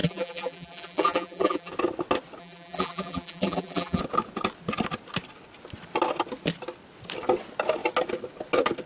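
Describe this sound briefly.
Hand tools clicking, tapping and scraping against the small metal cabinet of a Philmore Blackbird crystal radio, with scattered knocks of tools being handled and set down.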